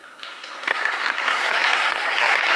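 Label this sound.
applause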